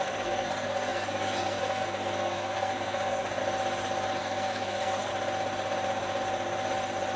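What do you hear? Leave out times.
Steady whirring hum with hiss and a constant pitched tone, unchanging throughout.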